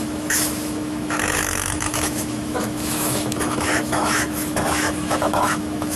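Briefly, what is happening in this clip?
Pen drawing outlines on paper.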